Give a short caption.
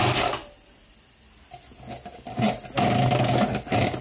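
Magimix Compact 3150 food processor motor running steadily as it grinds peanuts into butter.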